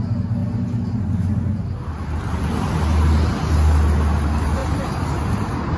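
A pickup truck's engine idles with a steady low drone through a Magnaflow bullet muffler. About two seconds in this gives way to steady outdoor noise, with a deeper low rumble from about three to five seconds.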